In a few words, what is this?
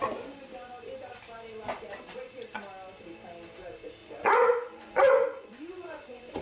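dog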